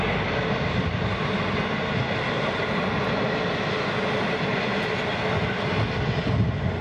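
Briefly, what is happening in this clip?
EMD-engined V/Line diesel locomotive passing close at speed.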